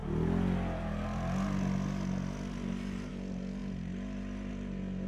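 Polaris off-road vehicle's engine revving up and down, then running at a fairly steady pitch under throttle.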